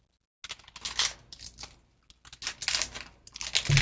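A foil wrapper being crinkled and torn open by gloved hands: irregular crackling that starts about half a second in.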